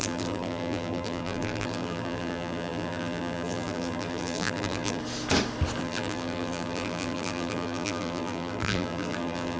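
A steady low hum, with faint rustling and two sharp knocks about three seconds apart, from trading cards and foil packs being handled on a tabletop.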